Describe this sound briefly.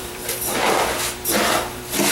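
A long metal spoon scraping and stirring through a tub of dry Epsom salt, sea salt and baking soda, mixing in ground turmeric.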